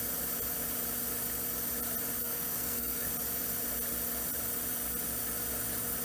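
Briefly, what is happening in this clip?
Abene milling machine running a 1-inch roughing end mill through a 45-degree V cut in a metal block, a steady machine hum with a constant hiss of mist coolant.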